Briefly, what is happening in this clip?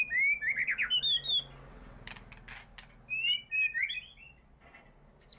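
White-rumped shama (murai batu) singing in loud, varied bursts: swooping whistles, harsher chattering notes and quick runs of repeated notes, one phrase after another with short pauses between them.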